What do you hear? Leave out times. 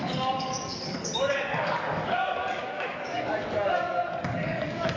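A basketball dribbled on a hardwood gym floor, its bounces in quick repeated strikes, over steady background voices in the gym.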